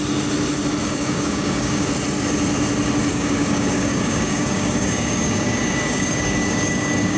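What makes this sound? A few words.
aircraft engine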